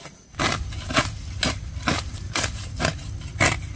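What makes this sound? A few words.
cutting tool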